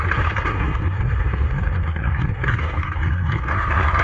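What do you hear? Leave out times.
1/16 Traxxas Mini E-Revo VXL electric RC truck driving fast, heard from a camera on its body.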